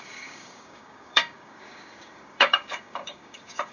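Light metallic clicks and clinks as the vacuum canister relocation bracket and its parts are handled by hand: one sharp click about a second in, then a quick run of clicks in the last second and a half.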